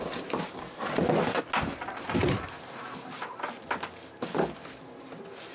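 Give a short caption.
Packaging being handled: bubble wrap and foam sheeting rustling and styrofoam end caps rubbing, with a string of separate knocks and thumps from the foam blocks and cardboard box.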